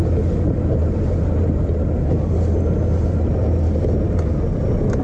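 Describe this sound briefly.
200 hp outboard motor running the boat under way, a steady low drone mixed with wind and water rush.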